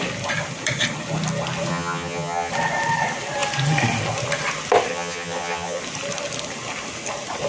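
Breaded Spam slices sizzling in shallow frying oil, a light, even crackle with small scattered pops. A single sharp click about four and a half seconds in stands out above the frying.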